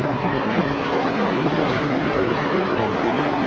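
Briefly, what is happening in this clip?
An areca nut processing machine running with a steady, loud mechanical rattle and rumble.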